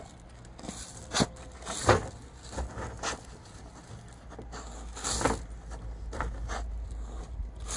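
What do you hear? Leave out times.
A dog digging in loose gravel, the stones crunching and scraping in irregular bursts throughout.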